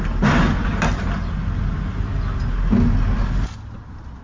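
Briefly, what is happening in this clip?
Diesel engine of a Caterpillar backhoe loader running steadily at a street excavation.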